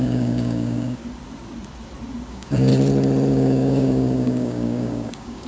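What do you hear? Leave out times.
Tabby cat giving two long, low, steady growls.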